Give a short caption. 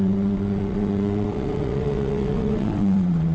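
Naturally aspirated 1.4-litre four-cylinder engine of a Fiat Uno 70S accelerating hard through the gears, heard from inside the cabin.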